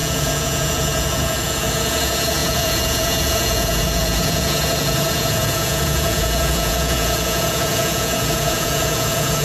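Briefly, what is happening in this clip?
Hankook Protec 9-NC CNC lathe turning a large metal ring, the spindle running while a carbide insert cuts, with steady high whining tones over the machine noise.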